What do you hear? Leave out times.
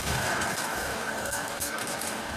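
1971 Hoover Junior 1354A upright vacuum cleaner running on carpet with a steady drone and a steady high tone, as chunks of dirt and fluff click and rattle through it while it picks them up.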